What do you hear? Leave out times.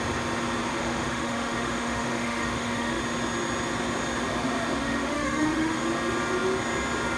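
1995 Mazak VTC-16B vertical machining center running, a steady machine hum with several constant tones while its spindle head traverses slowly.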